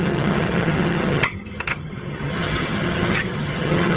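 Coated fried beef sizzling in a hot wok of sauce as it is tipped in and stirred with a spatula, with a couple of short spatula scrapes. The sizzle drops off suddenly about one and a half seconds in, then builds back up.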